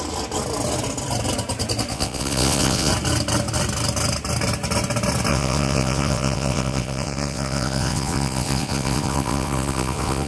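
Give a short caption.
A Fox-body Ford Mustang drag-radial race car's engine idling loudly with a steady low pulsing rumble.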